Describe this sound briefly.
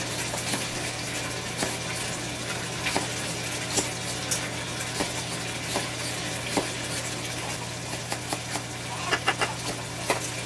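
Chef's knife cutting an onion on a wooden cutting board: faint, irregular taps of the blade on the board.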